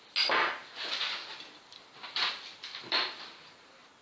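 Kitchen handling clatter: a spatula and a plastic cream cheese tub knocking against a glass mixing bowl. A sharp knock about half a second in is the loudest, followed by lighter knocks and scrapes and another sharp knock a little after three seconds.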